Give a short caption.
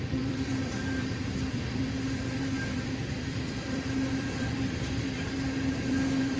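Loaded ethanol tank-car freight train rolling steadily past, its wheels running on the rails, with a few faint clicks.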